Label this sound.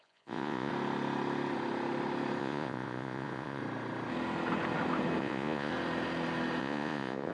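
ATV engine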